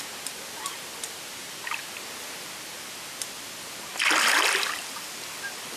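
A hooked fish splashing once at the water's surface while being played on a rod: a single short, loud splash about four seconds in, over faint steady background noise.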